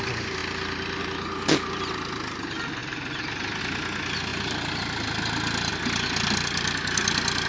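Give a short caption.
Powertrac 439 Plus diesel tractor working a rotavator through a flooded field, its engine running steadily and growing louder as it draws near.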